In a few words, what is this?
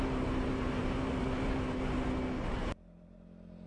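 motorcycle engine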